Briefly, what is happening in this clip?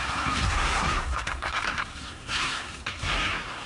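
Wet concrete mix dumped from a plastic bucket into a countertop form: scraping as it slides out, with dull thuds as clumps land.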